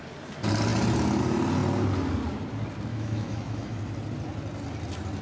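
A motor vehicle's engine running close by. It comes in suddenly about half a second in as a steady low hum with a rushing noise above it, is loudest for a couple of seconds, then settles lower.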